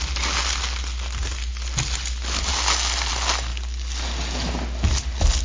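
Cellophane wrappers of Panini Prizm cello packs crinkling and tearing as the packs are ripped open by hand, with a few louder crackles near the end.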